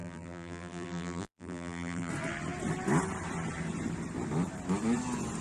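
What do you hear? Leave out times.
Trials motorcycle engine revving up and down in repeated short blips as the bike picks its way over rocks and steps.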